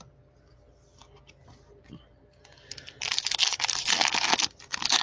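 Foil wrapper of a Panini Prizm basketball card pack crinkling loudly in gloved hands as it is torn open, in two bursts starting about three seconds in. Before that, only light clicks from cards being handled.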